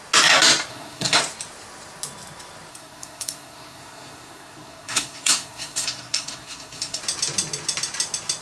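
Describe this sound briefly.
Screwdriver and small screws clicking and tapping against a laptop's chassis and parts during reassembly.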